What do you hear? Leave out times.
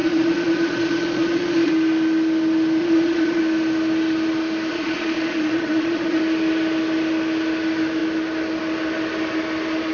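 Boeing 767-300ER jet engines: a steady jet rumble from the climbing airliner.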